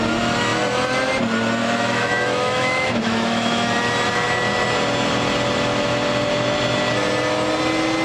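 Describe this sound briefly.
BMW S50B32 3.2-litre straight-six of a 1996 M3 E36 race car, heard from inside the cabin, accelerating hard at racing revs.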